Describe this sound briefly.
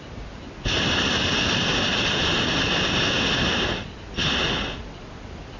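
Hot air balloon's propane burner firing.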